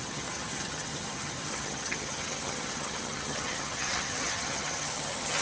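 Steady thunderstorm rain, an even hiss of downpour, swelling to a louder rush near the end.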